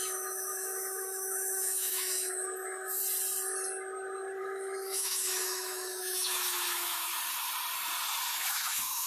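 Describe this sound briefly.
Vacuum cleaner suction: a loud rush of air through the hose with a steady tone underneath.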